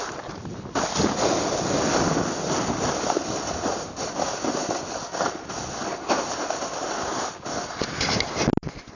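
Wind buffeting a camera microphone, mixed with the scrape of a snowboard sliding and carving over packed snow. A few sharp knocks near the end, then the rushing noise drops away.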